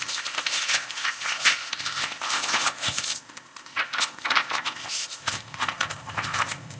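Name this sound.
handling noise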